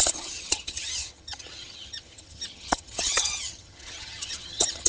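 Fishing tackle being handled: a few short squeaks that swoop in pitch, with scattered sharp clicks in between.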